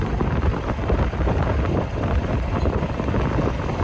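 Strong gusty wind buffeting the microphone, with the curtainsider trailer's curtain sides flapping and rattling in the gusts.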